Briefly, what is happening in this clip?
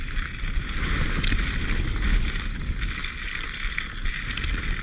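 Wind rushing over an action camera's microphone and skis sliding and scraping over snow on a downhill ski run.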